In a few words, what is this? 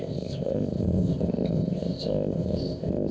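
cat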